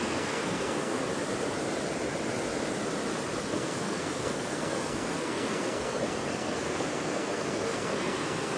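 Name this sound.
creek rapids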